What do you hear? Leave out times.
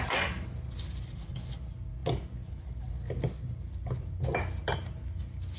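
Steel differential side gears and spider gears clinking and clanking as they are worked out of an open Dana axle carrier and set down on the workbench. Scattered sharp metal knocks at irregular intervals.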